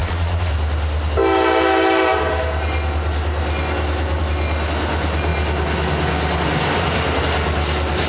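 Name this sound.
freight train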